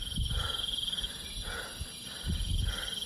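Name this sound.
cricket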